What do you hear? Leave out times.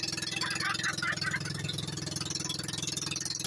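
Engine of a motorized outrigger boat (bangka) running steadily under way, a constant low drone that does not change in speed.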